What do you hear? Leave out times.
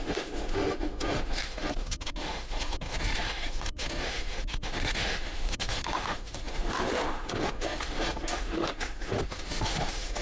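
Freezer frost ice being chewed: a dense run of crisp crunches and crackles that goes on without a break.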